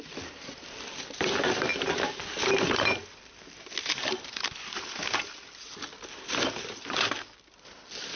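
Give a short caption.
Discarded plastic and glass bottles clinking and rattling as they are gathered from a litter heap into a plastic rubbish bag, with the bag rustling; the clatter comes in irregular bursts, on and off.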